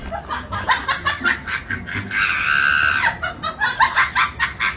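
A person laughing hard in rapid short bursts, with a held high-pitched squeal of laughter in the middle.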